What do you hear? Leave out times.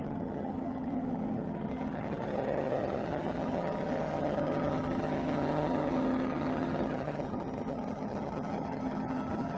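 BMW E30 325is race car's straight-six engine under power.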